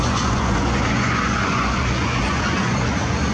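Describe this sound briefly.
Steady road-traffic noise with a heavy vehicle's low engine rumble underneath.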